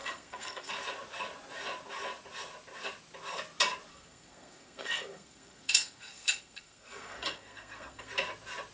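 Metal tools and rifle parts being handled on a workbench: irregular clinks, scrapes and light knocks, with a few sharper metallic clicks about three and a half seconds in and again about two seconds later.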